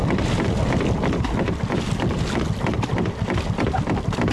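A long pole plunged repeatedly into the water from a boat's bow, each stroke a splash, over heavy wind rumble on the microphone. The water is beaten this way to drive fish toward a net (timbog fishing).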